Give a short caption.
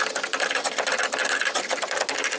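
Draw knife stripping bark from an Osage orange (hedge wood) stick: a fast, dense run of scraping clicks as the blade is pulled along the wood in short strokes.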